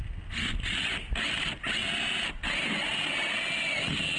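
Cordless drill driving a hole saw through the wall of a plastic cooler, cutting a round hole. It runs in a few short bursts, then in one steady run of about two seconds that stops near the end.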